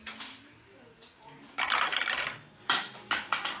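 Handling noise: a brief rustle about two seconds in, then a sharp click and several lighter clicks and knocks.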